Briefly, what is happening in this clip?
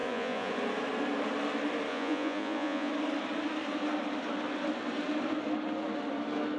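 A pack of Legends race cars running on a dirt oval, many motorcycle-derived engines at high revs together. The engine notes rise in pitch again and again as the cars accelerate out of the turns.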